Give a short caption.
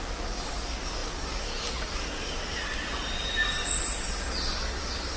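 Steady outdoor background hiss with scattered short, high bird chirps and whistles.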